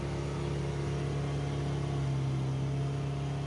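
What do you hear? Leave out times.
Old log skidder's diesel engine running steadily, heard from the operator's cab, its pitch rising and falling slightly a few times as it works.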